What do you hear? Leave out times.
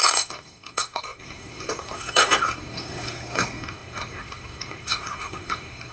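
Advance key-wind bedside alarm clock having its alarm mainspring wound by key.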